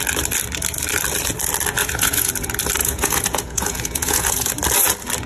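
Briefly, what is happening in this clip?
Clear cellophane sleeve of a sticker kit crinkling and rustling as hands handle it and peel open its sealed flap, in a continuous run of irregular crackles.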